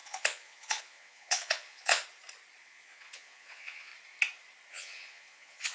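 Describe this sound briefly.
Close-up eating sounds of soy-sauce-marinated crab: sucking and chewing the meat out of the shell, in bunches of short wet smacks and clicks with quiet gaps between.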